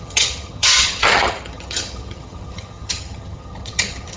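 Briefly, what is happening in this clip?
Green tape being pulled off its roll in several short, noisy pulls.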